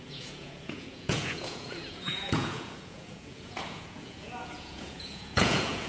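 Volleyball being hit and bouncing on a concrete court: three sharp smacks with some hall echo, the loudest near the end.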